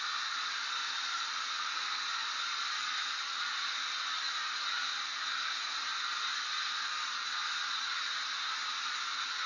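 Aerosol can of disinfectant spray hissing steadily in one long continuous spray, coating the inside of a plastic dog kennel.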